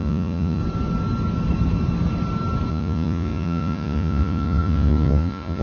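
Rooftop HVAC equipment running: a steady low mechanical hum with a faint, steady high whine over it, and a couple of low thumps near the end.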